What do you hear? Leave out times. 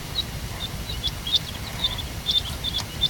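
King quail chicks peeping faintly and without pause, many short high peeps in quick succession.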